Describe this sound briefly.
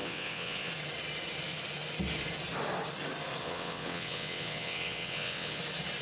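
Water from a spigot spraying onto a perforated rubber fish-cleaning mat and into a stainless steel sink, a steady hiss, as fish scales and slime are rinsed off it.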